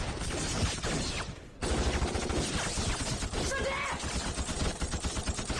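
Sustained rapid automatic gunfire from an action-film soundtrack, firing in dense volleys. The firing drops out for a moment about a second in, then resumes.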